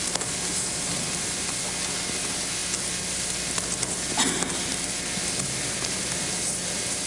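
Steady hiss of old analogue videotape with a low hum under it, broken by a few soft knocks, the clearest about four seconds in and another near the end.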